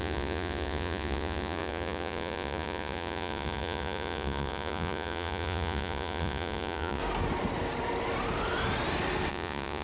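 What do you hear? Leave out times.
Triumph Thunderbird motorcycle engine running steadily while riding, under a constant rush of road and wind noise.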